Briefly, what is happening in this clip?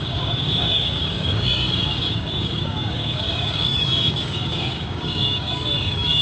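Busy street crowd: many motorcycle and car engines running together, with horn toots and people's voices shouting over a steady rumble.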